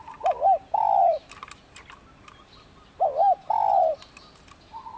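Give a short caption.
Spotted dove cooing.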